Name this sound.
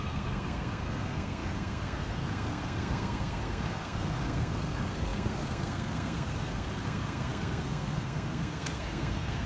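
ambient noise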